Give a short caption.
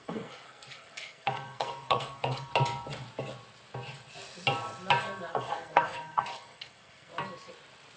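A spatula stirring and scraping a thick beef curry around a wok, in irregular scrapes and knocks that come in busier runs, with the curry sizzling in the pan.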